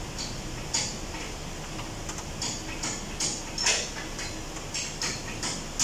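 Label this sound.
clicks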